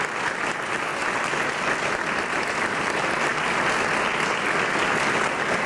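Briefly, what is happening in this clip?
Sustained applause: a hall full of people clapping steadily, with the handbell ringers on stage clapping along.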